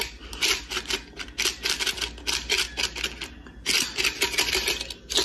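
Dry potato sticks rattling and pattering as they are shaken out of a can onto a hot dog: a fast, irregular run of small clicks, with a short break about two thirds through and a low thump near the end.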